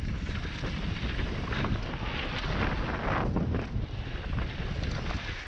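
Wind buffeting a helmet-mounted camera's microphone during a fast mountain-bike descent, over a steady rumble of tyres on a dry dirt trail, with scattered brief knocks and rattles from the bike over bumps.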